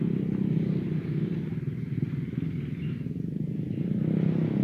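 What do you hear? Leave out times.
A small engine running steadily, with a low, even hum.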